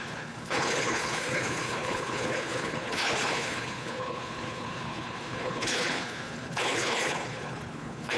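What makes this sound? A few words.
rebar bender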